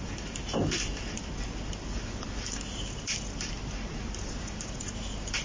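Metal knitting needles clicking faintly and irregularly against each other as knit stitches are worked, with a short falling swish about a second in.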